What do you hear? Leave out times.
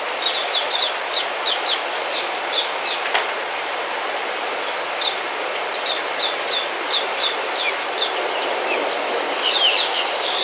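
Outdoor ambience: a steady hiss with scattered runs of short, high chirps, several quick notes at a time.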